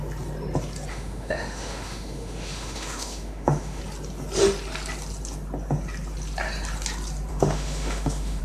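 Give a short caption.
A hand squeezing and mixing thick ground urad dal batter with chopped spinach and onion in a steel bowl: soft, irregular squelching with scattered light ticks of fingers against the bowl, over a faint steady hum.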